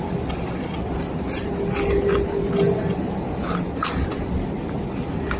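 Scissors snipping through a green coconut leaf: a few faint, short snips spread out, the sharpest one about three and a half seconds in.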